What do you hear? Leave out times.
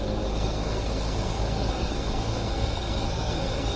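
A 2021 Ural Gear Up sidecar motorcycle's air-cooled boxer twin engine running steadily under way.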